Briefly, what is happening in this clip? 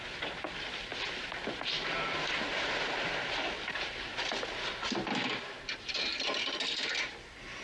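Rotary-dial pay phone being dialled.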